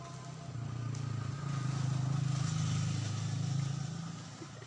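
A motorcycle engine running, growing louder over a couple of seconds and then fading away, as when it rides past.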